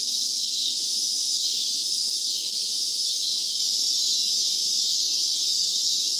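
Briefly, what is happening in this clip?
A chorus of many cicadas calling from a tree, one steady, high-pitched buzzing drone that never breaks.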